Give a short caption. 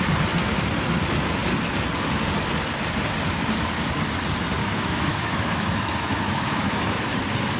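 Märklin HO-scale BR 216 diesel locomotive model pulling a long train of freight cars over metal track: a steady rolling noise of the motor and many wheels.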